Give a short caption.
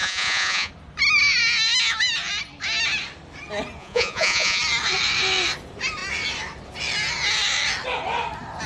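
Small poodle puppy squealing and yelping over and over in high, wavering cries, some drawn out and some short.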